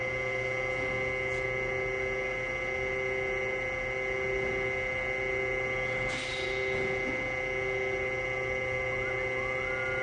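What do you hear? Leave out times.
Harig EZ Surf II CNC surface grinder running with its axes moving: a steady machine hum with several constant whining tones and a lower tone that comes and goes in short pulses. Three brief hisses break in.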